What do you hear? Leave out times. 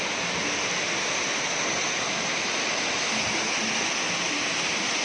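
Steady rush of a waterfall's falling water, an even hiss with no breaks or changes.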